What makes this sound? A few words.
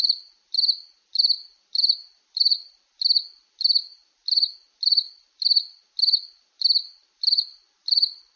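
cricket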